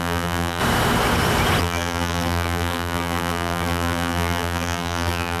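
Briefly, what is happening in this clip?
Evening outdoor ambience: a steady hiss and low rumble of distant traffic under a constant thin high tone.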